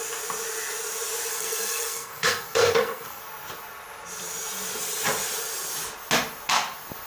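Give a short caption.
Clear plastic bottle knocked and scraped against a concrete floor as a snake is coaxed into it, with scattered sharp knocks.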